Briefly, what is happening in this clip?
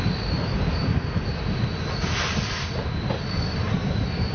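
Passenger train running at speed, heard from an open coach doorway: a steady heavy rumble and clatter of wheels on rail, with a faint high squeal coming and going.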